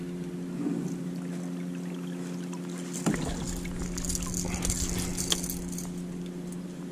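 A boat's outboard motor running steadily at low trolling speed, a constant hum with a few faint ticks and splashes over it in the middle.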